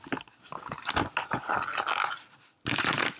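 Paper rustling and crinkling as the pages of a large picture book are handled and turned, with a louder swish about two and a half seconds in.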